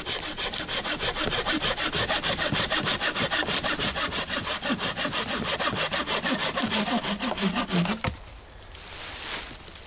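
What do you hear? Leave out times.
Hand saw cutting through a dead branch with quick, even back-and-forth strokes.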